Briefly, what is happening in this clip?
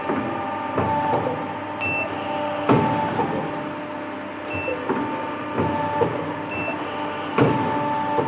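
Telhoo automatic pipe-bending machine worked in manual mode. Short high beeps sound from its control-panel keypad as keys are pressed, and mechanical clunks and brief whirring follow as the clamps and bending head move. Under this runs a steady hum of the machine's running motor, with several tones in it.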